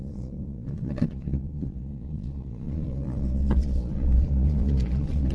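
Car engine idling at a standstill, heard from inside the cabin, then a low rumble rising about three seconds in as the car pulls away.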